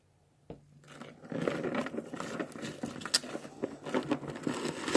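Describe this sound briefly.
Packaging crinkling and rustling as a handbag in its protective wrapping is handled and moved about in its box.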